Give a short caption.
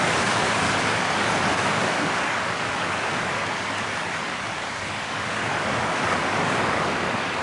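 Sea waves washing up and back on a sandy beach.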